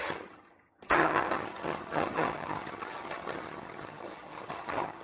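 Continuous rustling and crinkling with irregular light knocks as a roll of fiberglass wallcovering and its wrapping are handled and unwrapped. A short scrape comes right at the start.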